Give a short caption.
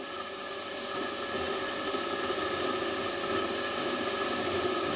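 Warco WM180 mini lathe running, its spindle turning a metal bar while an indexable left-hand turning tool takes a 0.25 mm cut.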